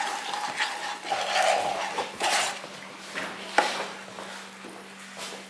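Wooden spoon scraping and knocking against a frying pan of dalgona honeycomb toffee (caramelised sugar with baking soda) as the mixture is stirred and spooned out, with several sharp knocks. A steady low hum sits underneath.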